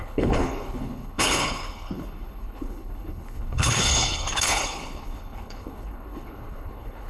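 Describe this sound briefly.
Empty wooden euro pallets being knocked loose and dropped inside a trailer's box body: a series of wooden thumps and bangs with some scraping, coming in several clusters.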